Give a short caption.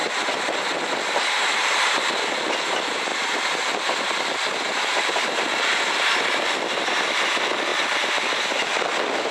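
JNR KiHa 40 diesel railcar running, heard from inside the car: a steady drone of engine and wheels on rail.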